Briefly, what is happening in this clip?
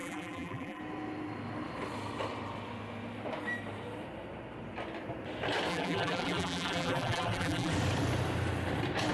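Backhoe loader's diesel engine running steadily.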